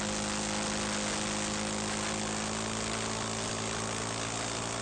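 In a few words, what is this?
fire pump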